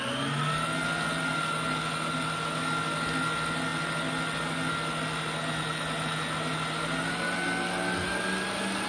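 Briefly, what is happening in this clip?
Electric stand mixer running.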